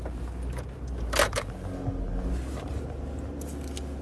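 Mercedes-Benz G-Class engine running as a low, steady hum heard inside the cabin while the SUV crawls up a very steep metal ramp under load, with two short knocks about one and a half seconds in.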